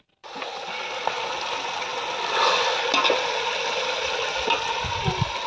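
Chicken curry sizzling in a metal pot over a wood fire, with a steady frying hiss. A spatula clacks against the pot three times, loudest about three seconds in.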